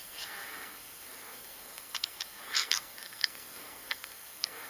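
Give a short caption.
Light handling sounds of a wooden block and a long threaded metal bolt: scattered small clicks and knocks.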